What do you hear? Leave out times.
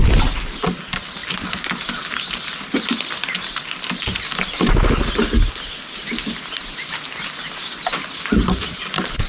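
Blue jays at a feeder: scattered sharp taps and knocks of pecking and landing, with several low thumps.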